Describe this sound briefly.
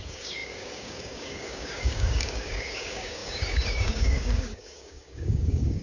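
Outdoor summer ambience: birds chirping and insects.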